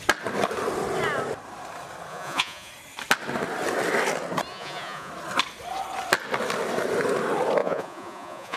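Skateboard wheels rolling on concrete, broken by several sharp cracks of the board's tail popping and the board slapping down on landing.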